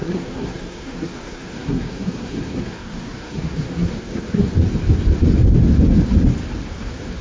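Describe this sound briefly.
Thunder rumbling over steady rain.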